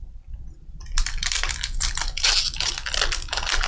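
A foil trading-card pack, Donruss Optic basketball, being torn open by hand. Its wrapper crinkles and crackles rapidly, starting about a second in.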